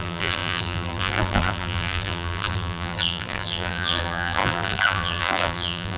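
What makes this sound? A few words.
coconuts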